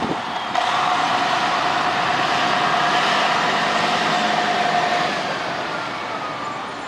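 Coach bus's diesel engine pulling away and fading as it drives off, with a steady whine over the middle of the stretch.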